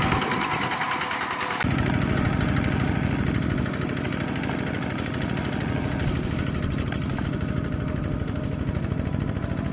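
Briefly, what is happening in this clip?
Kubota RT140 walking tractor's single-cylinder diesel engine chugging steadily under load as its cage wheels pull through paddy mud.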